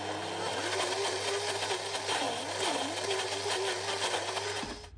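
Countertop blender motor running at speed, blending a thick oat, banana and plant-milk pancake batter. It starts abruptly, its pitch sags briefly twice midway, and it switches off about five seconds in.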